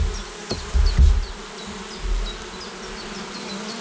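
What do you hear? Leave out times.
Honeybees buzzing in a steady hum over an open hive while the frames are worked.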